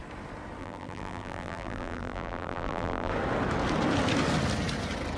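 Small car driving up, its engine and tyre noise growing steadily louder, loudest about four seconds in.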